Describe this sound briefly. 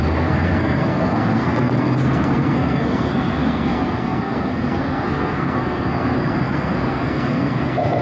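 Steady airport background rumble of distant engines and traffic.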